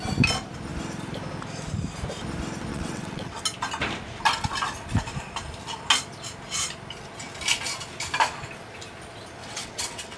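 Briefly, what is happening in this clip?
Plates, bowls and spoons clinking and clattering as dishes are gathered and stacked from a table.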